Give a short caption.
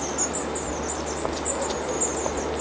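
Forest ambience.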